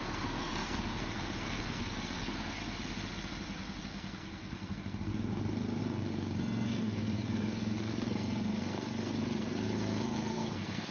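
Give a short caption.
Heavy log-laden trucks driving past on a dirt road, with a diesel engine running and tyre noise. The sound grows louder as a truck passes close.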